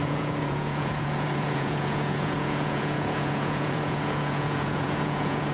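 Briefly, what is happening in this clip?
115-horsepower outboard motor running steadily at cruising speed, a constant drone over a hiss of wind and water from the boat's motion.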